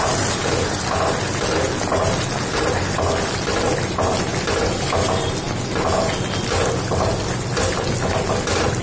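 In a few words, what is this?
stirring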